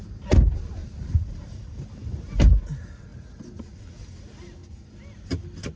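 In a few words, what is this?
car door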